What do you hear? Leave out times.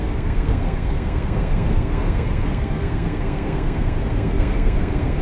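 Otokar Vectio C city bus under way, heard from inside the cabin near the front: a steady low engine and road rumble.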